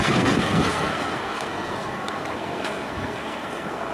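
Wind buffeting the microphone, strongest in the first second, over a steady distant rumble of harbour engines.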